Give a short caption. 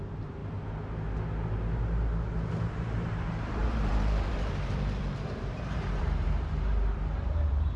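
A motor vehicle passing close on the street.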